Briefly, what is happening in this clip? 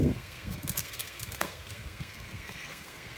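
Steady rain falling on a garden and wet brick patio, an even hiss.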